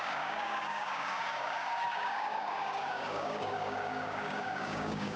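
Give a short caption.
Chevrolet Corvette C8's V8 revving up and down over and over while its rear tyres squeal and scrub through a sustained drift.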